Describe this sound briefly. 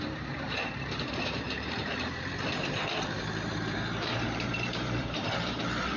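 Loaded light dump trucks running and revving as they crawl over rough, rutted mud, with frequent sharp clanks and rattles.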